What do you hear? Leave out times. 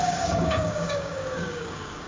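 Wood lathe coasting to a stop after being switched off.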